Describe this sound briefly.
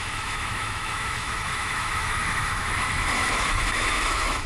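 Snowboard sliding and carving through wet slush, a steady sloshing hiss, with low wind rumble on the microphone.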